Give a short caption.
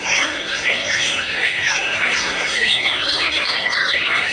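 Many caged white-rumped shamas (murai batu) singing at once: a dense, continuous chorus of overlapping whistles, trills and chatter with no break.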